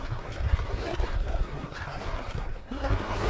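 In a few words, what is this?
wading footsteps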